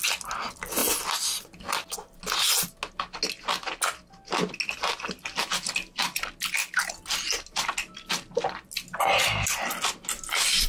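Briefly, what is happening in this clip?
Close-miked wet chewing and crunching of spicy seafood stew, with many small irregular mouth clicks.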